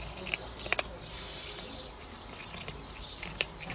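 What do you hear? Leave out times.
Cats crunching dry kibble.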